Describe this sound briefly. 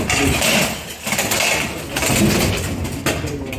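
Steel plate armour clanking and scraping as two armoured fighters grapple, with several sharp metal impacts and short low vocal sounds between them.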